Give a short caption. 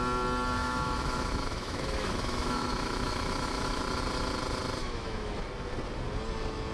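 Two-stroke single-cylinder engine of a Yamaha RX-King 135 motorcycle running under way, heard from the rider's seat. The revs climb in long rising pulls and drop sharply at each gear change, several times, over a heavy rush of wind.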